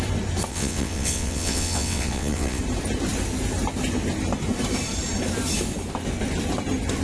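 Passenger coaches of the Benapole Express, a Bangladesh Railway intercity train, rolling past close by. There is a steady rumble, irregular clanks and clatter from the wheels and couplings, and brief high wheel squeals.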